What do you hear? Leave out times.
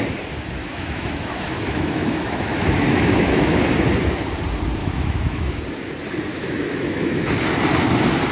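Small sea waves breaking and washing up a sandy beach.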